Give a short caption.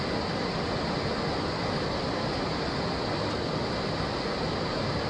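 Steady rushing noise on the flight deck of a Boeing 737-400 in flight: a constant roar of air with a low rumble underneath, holding level throughout.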